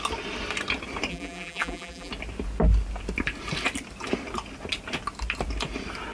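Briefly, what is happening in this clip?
People chewing mouthfuls of banana fast.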